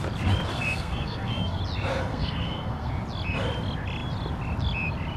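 Forest ambience of small birds chirping: many quick, high notes at varying pitches, some sliding downward, over a steady low rumble. A couple of soft rustles come about two and three and a half seconds in.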